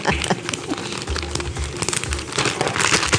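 Clear plastic bag crinkling and rustling in irregular crackles as skin-on chicken thigh pieces are shaken inside it with wheat flour to coat them.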